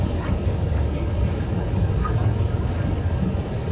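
Odakyu Romancecar VSE (50000 series) electric train running along the track, a steady low rumble of wheels and running gear heard from inside the front observation car.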